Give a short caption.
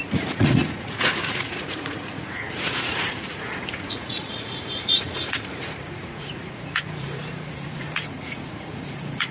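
Irregular rustling and knocking of a handheld phone being moved about.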